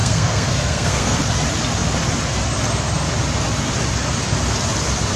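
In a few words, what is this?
background noise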